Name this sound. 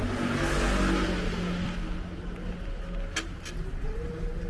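vehicle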